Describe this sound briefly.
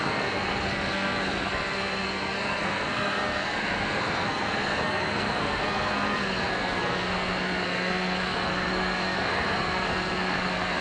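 Electric motor and propeller of an AXN Clouds Fly Floater RC foam plane running steadily in flight, heard up close from a camera taped to the plane's nose. The pitch shifts a little a few times.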